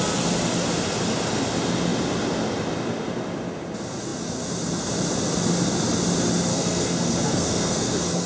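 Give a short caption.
High-speed train running, a steady rushing noise with a low hum underneath.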